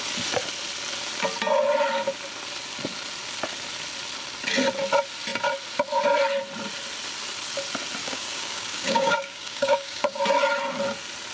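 Chicken pieces sizzling in hot bacon grease in a cast-iron Dutch oven, with a spatula scraping against the pot in several bursts as the pieces are scooped out.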